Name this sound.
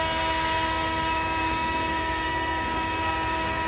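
stamping machine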